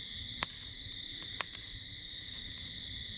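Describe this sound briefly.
Night insect chorus, a steady shrill drone at two pitches throughout. A few sharp snaps.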